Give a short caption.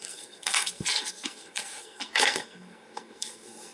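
Trading cards being handled: a run of faint, quick card-stock clicks and scrapes as cards are slid and picked off a stack.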